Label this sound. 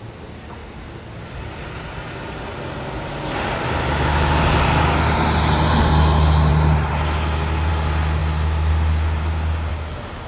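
bus engine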